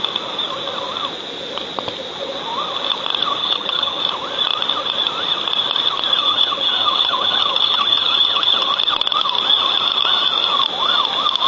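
Underwater sound picked up inside a line-mounted fishing camera's housing: a steady high whine with warbling, gliding tones beneath it and scattered sharp clicks. It grows louder about three and a half seconds in.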